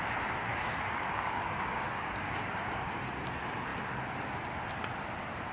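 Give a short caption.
Steady outdoor background hiss and hum with a few faint, scattered clicks.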